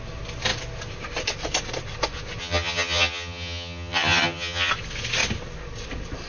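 Fingers and palms rubbing soap lather on the face and between the hands: a string of short wet rubbing strokes, with a louder burst of rubbing about three and a half seconds in.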